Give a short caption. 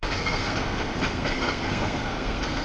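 Freight cars of a CSX double-stack container train rolling past with a steady rumble and wheel noise on the rails.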